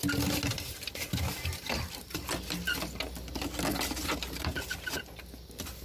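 Handling noise: irregular clicks, knocks and rustling, with one sharper knock about two-thirds of the way through, over a low steady hum.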